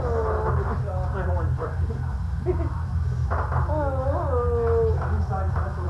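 A person's wordless, drawn-out voice sounds, the pitch rising and falling, with a long one from about three and a half to four and a half seconds in, over a steady low hum.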